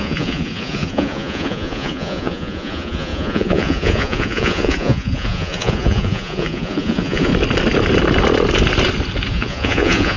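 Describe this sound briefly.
Mountain bike riding over dirt and rocky singletrack: tyres rolling over dirt, rock and roots, with steady rumble and frequent knocks and rattles from the bike as it hits bumps.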